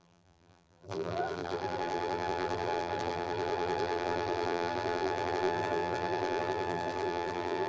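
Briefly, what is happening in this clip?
Sewing machine stitching a long straight seam through two layers of fabric.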